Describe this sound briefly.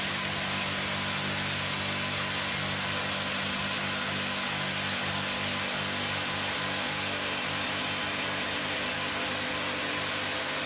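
Corded power saw running steadily as it cuts through an OSB board to size.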